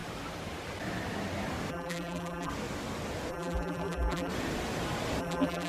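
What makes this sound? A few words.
waterfall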